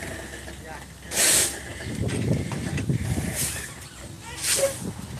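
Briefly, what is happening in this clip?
Semi truck air brakes hissing in five short bursts of escaping air.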